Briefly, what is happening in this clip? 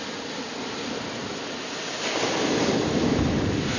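Ocean surf breaking and washing up a sandy beach, the rush of water swelling and fading several times.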